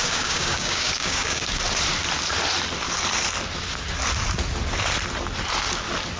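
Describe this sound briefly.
Walking through high weeds and thorny brush: stems and brush swishing against clothing and gear in irregular rustles, over a low rumble of the body-worn camera rubbing against the pack straps.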